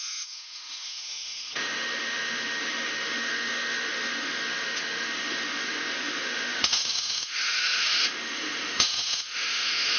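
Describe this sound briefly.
Arc welder humming steadily.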